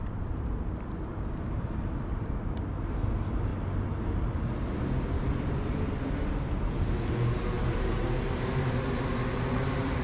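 Road traffic noise, steady and fairly loud, growing louder about two and a half seconds in, with a vehicle engine's low drone coming up strongly over the last few seconds.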